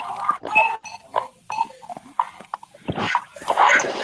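A child's short non-speech vocal noises and breaths right up against a laptop microphone, coming through a video call, with a louder breathy burst about three seconds in.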